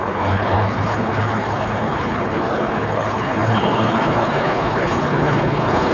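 Diesel locomotive engine rumbling as it approaches, getting gradually louder, with a few faint high squeals on top.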